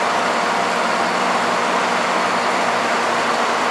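Shibaura floor-type horizontal boring mill running: a steady mechanical hum and hiss with a few faint steady tones.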